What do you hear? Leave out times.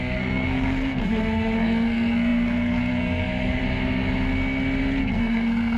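Peugeot 208 R2 rally car's four-cylinder engine heard from inside the cabin, driven hard at high revs. The pitch climbs and drops sharply at each upshift, several times, and is held high for long stretches.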